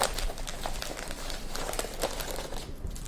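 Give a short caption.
Raccoon rummaging nose-first in a Goldfish cracker carton, crinkling and rustling its plastic liner bag.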